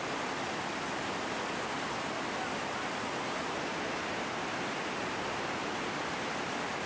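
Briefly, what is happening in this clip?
Whitewater rapids: a loud, steady rush of churning water pouring over rock ledges.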